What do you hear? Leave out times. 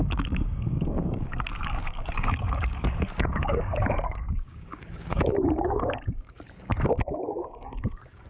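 Sea water sloshing and splashing over a camera held by a swimmer doing front crawl in ocean swell.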